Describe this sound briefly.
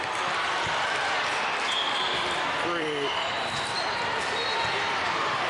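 Busy volleyball-hall din: many overlapping voices calling out, with repeated thuds of balls being struck and bouncing on the hardwood floor, echoing in a large hall.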